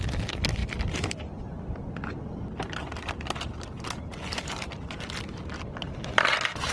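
Plastic packaging of fishing lures and hooks crinkling and rustling in a hand, with scattered light plastic clicks; a longer, louder stretch of crinkling comes near the end.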